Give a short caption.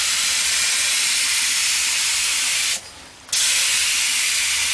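Compressed-air gravity-feed spray gun spraying POR-15 rust-preventative paint in about eight passes: a steady, loud hiss of air and atomised paint that cuts off briefly between trigger pulls.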